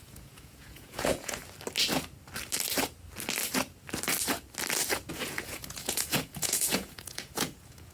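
Fluffy slime being squeezed and pressed by hand, making a run of short squelches that starts about a second in with its loudest one and thins out near the end.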